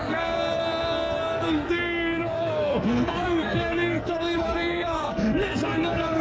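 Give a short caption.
Football radio commentator's drawn-out goal cry.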